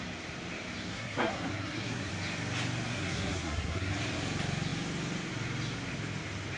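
A steady low engine-like rumble with a wavering pitch, and one sharp click about a second in.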